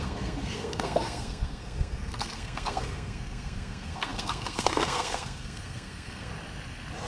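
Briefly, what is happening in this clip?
Small largemouth bass splashing and thrashing at the pond surface while it is reeled to the bank, in three bursts, over a steady low rumble of wind on the microphone.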